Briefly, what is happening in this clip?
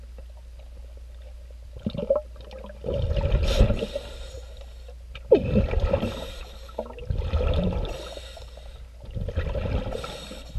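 Scuba regulator exhaust heard underwater.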